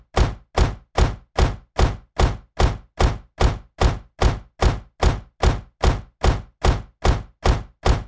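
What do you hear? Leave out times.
A car door shutting.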